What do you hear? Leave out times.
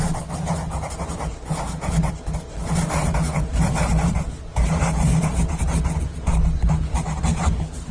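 Coloured pencil scratching on paper in many quick shading strokes, faint and continuous, with a couple of brief pauses.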